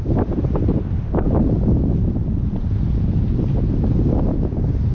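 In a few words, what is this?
wind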